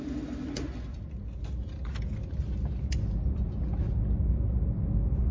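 Low steady rumble growing louder, with a few light clicks and taps as an AR pistol is picked up and shouldered.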